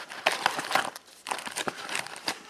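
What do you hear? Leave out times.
Foil-wrapped trading card packs crinkling and rustling as they are pulled out of a cardboard hobby box and stacked, in irregular bursts with some cardboard scraping.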